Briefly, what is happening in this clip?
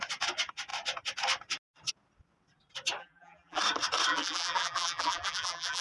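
Sandpaper rubbed by hand over body filler on a steel truck body panel, in runs of quick scratchy back-and-forth strokes.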